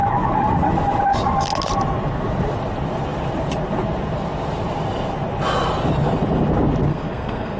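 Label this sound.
vehicle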